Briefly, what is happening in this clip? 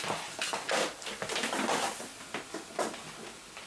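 Silence.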